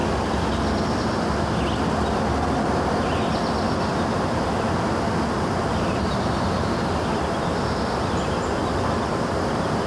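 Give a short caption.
Dawn outdoor ambience: small birds chirping here and there over a steady low rumble of background noise.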